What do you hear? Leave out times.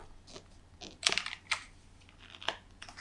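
Pages of a large hardback photo book being turned one after another: several papery swishes and rustles, with small clicks of fingers handling the pages between them.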